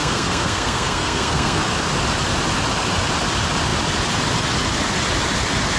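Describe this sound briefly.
Waterfall pouring down a rock face close up: a steady rush of falling water.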